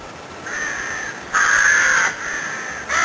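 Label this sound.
crow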